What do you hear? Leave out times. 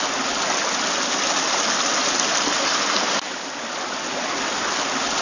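A small forest stream, partly under ice, running with a steady rush of water.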